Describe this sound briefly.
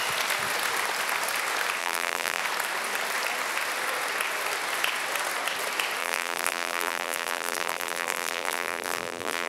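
Hall audience applauding steadily throughout.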